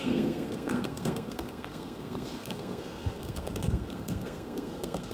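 Typing on a computer keyboard: irregular key clicks, bunching into a quicker run near the end.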